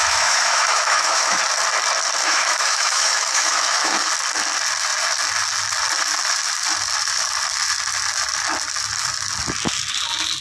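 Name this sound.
frying batter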